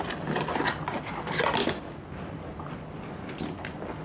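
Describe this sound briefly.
A small cardboard medicine box being handled and opened by hand, with rustling scrapes and a few light clicks.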